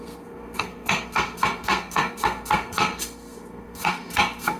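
A kitchen knife slicing a peeled potato thinly on an end-grain wooden cutting board. After about a second, a quick run of sharp knocks of the blade on the board comes at about four a second, then a short pause and a few more knocks.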